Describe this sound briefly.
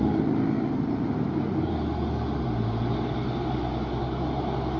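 Diesel engines of loaded Hino 500 cargo trucks running steadily as they approach.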